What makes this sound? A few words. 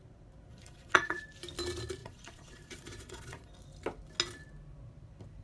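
glass jar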